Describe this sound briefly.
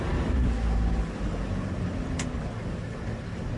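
Sailboat's inboard engine running under way, with wind buffeting the microphone.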